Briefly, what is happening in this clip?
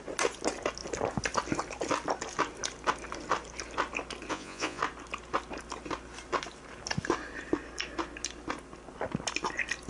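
Close-up chewing and mouth sounds of a person eating spoonfuls of rice and side dishes, with many short wet clicks and crunchy bites.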